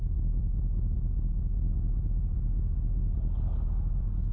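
Steady low rumble in the cabin of a 1996 Buick Roadmaster idling at a stop, from its LT1 V8.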